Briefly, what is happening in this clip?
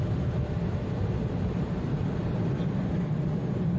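Car wash tunnel dryer blowers, heard from inside the car as a loud, steady rush of air while the water is blown off the glass, with the noise running on unbroken as the car rolls out of the tunnel.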